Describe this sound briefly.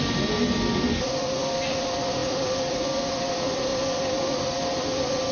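DMG 5-axis CNC machining centre milling an aluminium cylinder head with a tapered end mill: steady hissing cutting noise with a high whine from the spindle.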